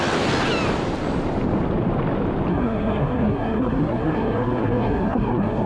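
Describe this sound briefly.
Sea water at the surface with a steady wash.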